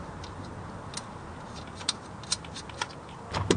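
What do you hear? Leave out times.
Light metal clicks and clinks as a clutch slave cylinder is pushed onto the transmission and its nuts are threaded on by hand.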